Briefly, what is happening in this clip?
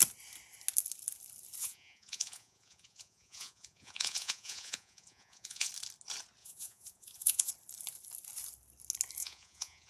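Clear frog slime with small black beads being squeezed, stretched and pressed by hand, making sticky crackling in irregular bursts.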